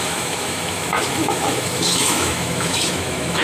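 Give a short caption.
Wooden spatula stirring goat meat with spice paste in an aluminium pot.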